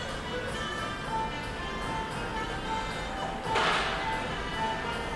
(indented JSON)
{
  "title": "Hof van Busleyden, Mechelen, België - Hof van Busleyden",
  "date": "2019-02-02 15:38:00",
  "description": "[Zoom H4n Pro] Entry hall of the permanent collection in Hof van Busleyden museum.",
  "latitude": "51.03",
  "longitude": "4.48",
  "altitude": "6",
  "timezone": "Europe/Brussels"
}